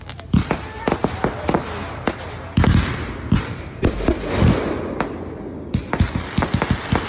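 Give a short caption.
Aerial fireworks in a finale barrage.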